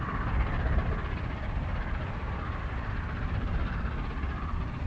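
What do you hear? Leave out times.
Steam locomotive working a train uphill.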